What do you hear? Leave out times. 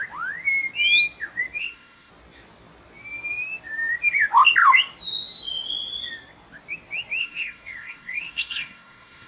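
White-rumped shama (murai batu) singing.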